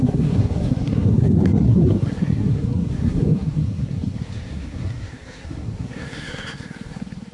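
A small motorbike engine runs as the bike moves along a dirt track, rising briefly about one and a half seconds in. It then eases off and fades, dying away near the end.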